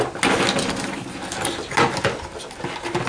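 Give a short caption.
Clicks, taps and rustles from white plastic telephone socket parts being handled, as the VDSL front plate is fitted back onto an NTE5 master socket, with the cables rubbing and shifting.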